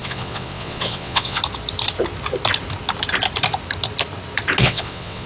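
Typing on a computer keyboard: a run of irregular keystrokes, the loudest one near the end.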